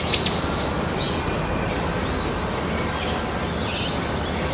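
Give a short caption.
Small birds chirping and twittering.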